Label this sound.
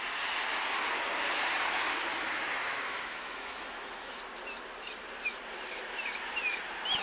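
dog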